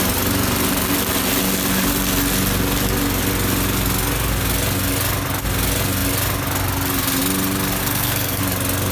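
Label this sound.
lawnmower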